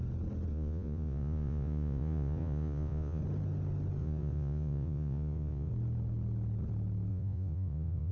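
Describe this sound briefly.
Yamaha MT-07's parallel-twin engine pulling the bike along, heard from the rider's seat.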